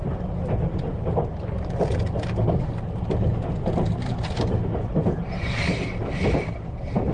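Steady low rumble of a moving passenger vehicle heard from inside, with frequent small knocks and rattles, and two short hissy sounds about five and a half to six and a half seconds in.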